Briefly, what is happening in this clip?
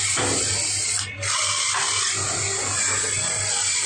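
Small electric motors and plastic gearing of a toy RC excavator whirring steadily.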